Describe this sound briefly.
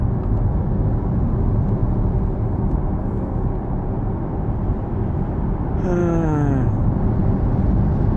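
Steady road and tyre noise inside the cabin of a Porsche Taycan Turbo S driving on a wet road, with no engine sound from its electric drive.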